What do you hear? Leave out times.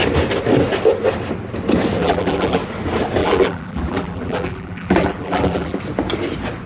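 Handling noise from oscilloscope current clamps and coiled probe leads being moved about in a hard plastic carry case: irregular clicks, knocks and rubbing.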